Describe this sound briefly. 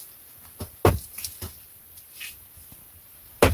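Small hatchet chopping kindling on a wooden chopping block.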